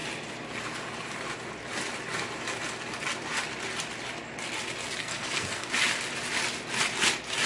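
Dry cake mix pouring from its plastic inner bag into a stainless steel bowl, a soft steady hiss. The bag crinkles and rustles louder near the end as it is shaken out.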